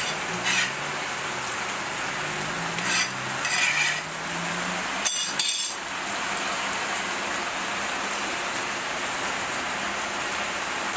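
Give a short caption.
Rice for plov sizzling steadily in a large kazan cauldron, its liquid boiling off. Scattered scrapes and clicks of a metal skimmer against the cauldron and rice come as the cook stirs and levels it.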